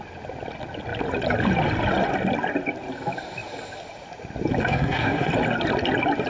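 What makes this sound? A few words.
scuba bubbles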